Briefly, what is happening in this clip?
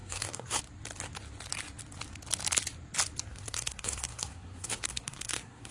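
Clear plastic bags crinkling in irregular crackles as the mini squishy toys sealed inside them are handled and squeezed, over a steady low hum.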